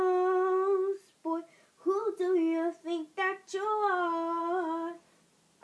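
A person singing unaccompanied, without clear words: long notes held on a steady pitch with a slight waver, in several phrases with short breaks. The last long note ends shortly before the end.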